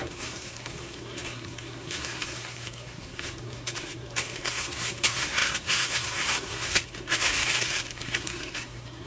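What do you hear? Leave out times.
Thin printed wrapping paper rustling and crinkling as it is handled and folded, coming and going in irregular bouts, with a few sharp clicks, over a faint steady hum.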